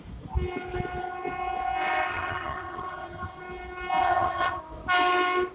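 Train horn sounding several tones at once: one long blast of about three seconds, then two shorter blasts, over the low rumble of the train running.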